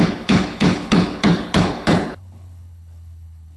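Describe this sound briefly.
Claw hammer striking the sheetrock edge beside a door jamb: one blow.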